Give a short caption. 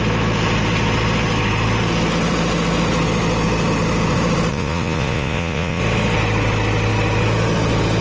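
JCB 3DX backhoe loader's diesel engine running steadily at close range, a loud, even low hum whose note shifts slightly now and then as the machine works.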